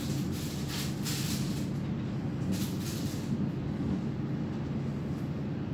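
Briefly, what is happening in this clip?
NS VIRMm double-deck electric train running, heard from inside the carriage: a steady low rumble with a hum.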